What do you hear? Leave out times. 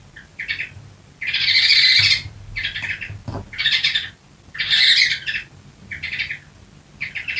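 African grey parrot giving a string of harsh, bark-like calls, about a dozen in a row with short gaps, a few of them longer and louder. The owner calls the bird angry.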